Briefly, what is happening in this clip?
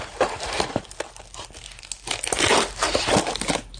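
Small corrugated cardboard box being pulled and torn open by hand: irregular rips and crinkles.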